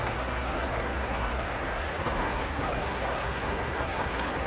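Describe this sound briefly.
Running water flowing steadily, a soft even rush without breaks.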